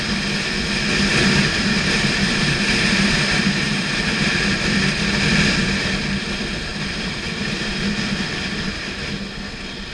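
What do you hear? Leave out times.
BMW F 650 GS motorcycle riding at a steady pace on a gravel road.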